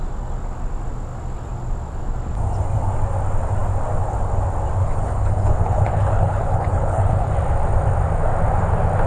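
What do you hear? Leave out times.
Outdoor ambience: a steady high-pitched drone over a low rumble.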